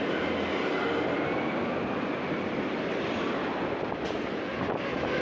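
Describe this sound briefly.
City street and traffic noise heard from a moving bicycle.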